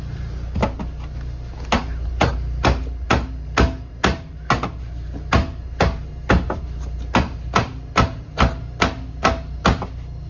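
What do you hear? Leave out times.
Instep kicks (haisoku geri) landing on a hard wrapped target in a conditioning drill.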